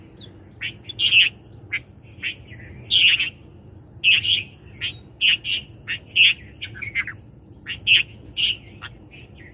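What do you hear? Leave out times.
Red-vented bulbuls calling.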